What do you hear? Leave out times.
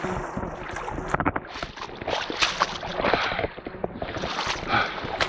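Shallow seawater washing and lapping over beach cobbles at the water's edge, with wind buffeting the microphone and a few irregular knocks of stones.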